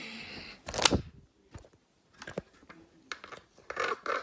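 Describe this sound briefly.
Handling noise from the camera being picked up and moved: rustling, scraping and small clicks.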